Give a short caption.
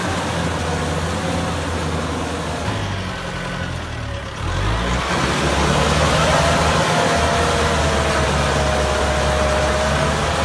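Kubota M6040SU tractor's diesel engine running under load while pulling a rotary tiller through rice-paddy mud, its pitch wavering up and down as the load changes.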